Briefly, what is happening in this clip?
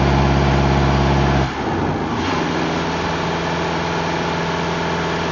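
Fiat Grande Punto 1.4's four-cylinder petrol engine heard from inside the cabin while driving.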